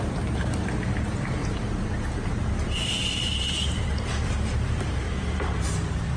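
A young monkey gives one high-pitched squeal, about a second long, about three seconds in. A steady low hum and a few faint clicks lie underneath.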